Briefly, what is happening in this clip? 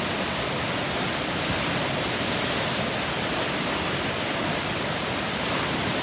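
Steady rushing of a river's whitewater rapid.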